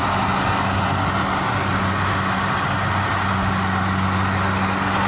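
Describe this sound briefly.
Kubota DC-60 rice combine harvester running as it cuts and threshes rice: a steady diesel engine hum under the rattle of the threshing machinery.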